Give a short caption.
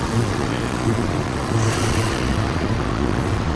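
Stationary Tokyu 5050 series train standing at an underground platform with its doors open, its equipment giving a steady low hum.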